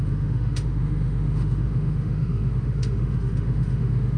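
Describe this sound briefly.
International ProStar truck's Cummins ISX diesel engine running steadily under way, a deep constant drone.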